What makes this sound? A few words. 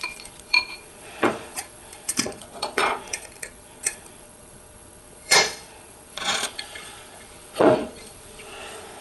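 spoon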